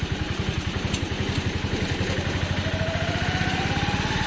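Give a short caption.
Small motor vehicle's engine running with a fast, even throb.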